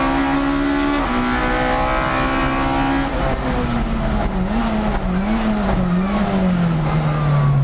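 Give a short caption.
Citroën Saxo 1.6 hill-climb race car's four-cylinder engine heard from inside the cabin, revving hard and pulling up through the gears with sudden pitch steps at the shifts and quick dips and rises as the throttle is lifted and blipped through bends.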